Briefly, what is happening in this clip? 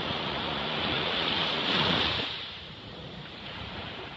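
Small waves washing up onto a sandy beach, the surf swelling and ebbing.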